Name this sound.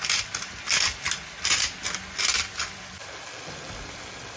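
spice grinder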